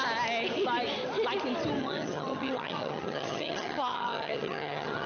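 Several voices talking and exclaiming over one another: excited group chatter, with no single speaker clear.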